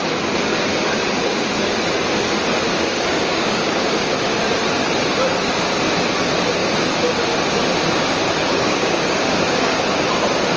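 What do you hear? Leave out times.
Steady, even hiss of blowlamps burning on the cylinder heads of a 1925 Gardner 4T5 gas-oil engine, heating them before the engine is started. No engine beat is heard.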